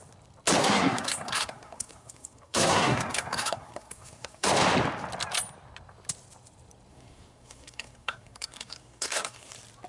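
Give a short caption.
Hunting rifle fired in rapid aimed shots at bottle targets.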